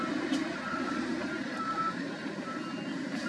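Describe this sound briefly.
SDLG wheel loader's diesel engine running as it reverses.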